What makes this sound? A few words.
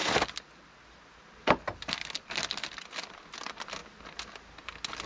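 plastic bag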